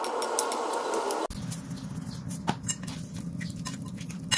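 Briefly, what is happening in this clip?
A metal fork and a plastic spoon toss a leafy salad in a ceramic bowl. The utensils clink and tap against the bowl in scattered clicks.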